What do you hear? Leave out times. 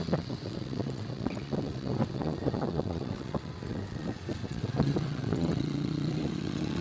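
Motorcycle engine running while riding over a bumpy dirt track, with frequent knocks and rattles from the bumps.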